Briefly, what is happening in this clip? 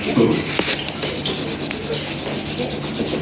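Coloured pencil rubbing and scratching on paper in repeated colouring strokes.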